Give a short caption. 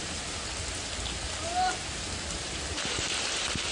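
Heavy rain falling steadily on rock and ground.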